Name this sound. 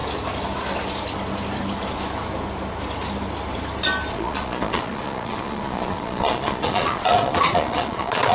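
dishes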